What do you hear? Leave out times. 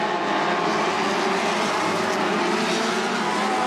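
A pack of race car engines running on the track, several at once, their pitch rising and falling as drivers get on and off the throttle through the turns.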